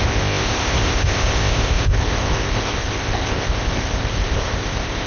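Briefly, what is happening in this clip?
Steady rain, an even hiss.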